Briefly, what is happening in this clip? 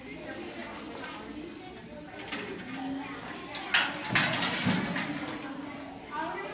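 Indistinct voices chattering, with clinks and clatter of tableware.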